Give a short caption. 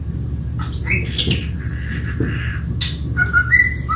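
Cockatiel singing quietly: a few soft chirps.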